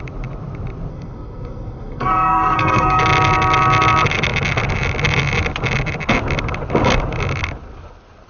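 Low road and engine rumble heard from inside a car driving on snow. About two seconds in, a car horn sounds for about two seconds over louder noise, and near the end comes a single sharp thump, the loudest sound, before everything cuts off.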